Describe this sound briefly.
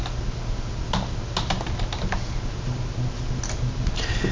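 Typing on a computer keyboard: irregular single keystrokes and a few quick runs of keys, over a steady low hum.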